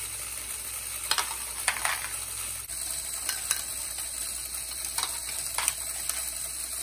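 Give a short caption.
Plastic LEGO balls clicking and clattering as they roll and drop through the Technic tracks, bins and lift of a running, motorized Great Ball Contraption module. The clacks come irregularly, some much louder than others, over a steady hiss.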